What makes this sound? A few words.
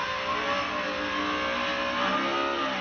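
engine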